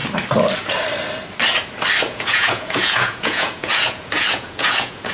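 A flat plastic card scraping wet acrylic paint across a paper journal page in quick back-and-forth strokes, about two to three a second, starting about one and a half seconds in. Before that, a knock as a paint tube is set down on the table.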